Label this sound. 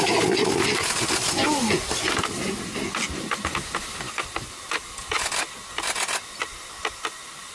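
animal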